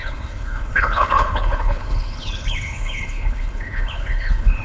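Wild turkey tom gobbling once, a rapid rattling call about a second in.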